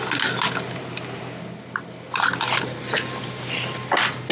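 Hard plastic parts of a Masterpiece Grimlock Transformers figure clicking and creaking as they are worked apart by hand at a stiff spot that sticks. The clicks are scattered, with the loudest two near the end.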